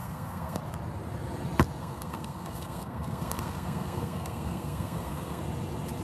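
Steady engine and road rumble of a Ford pickup truck, heard from inside the cab, with a single sharp click about one and a half seconds in.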